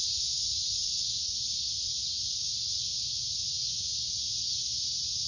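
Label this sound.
cicada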